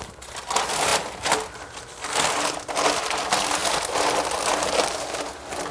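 Newspaper sheets rustling and crinkling as they are gathered up and crumpled off a cage floor, in a continuous run of irregular crackles.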